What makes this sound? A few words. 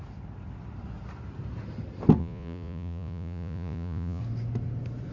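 car door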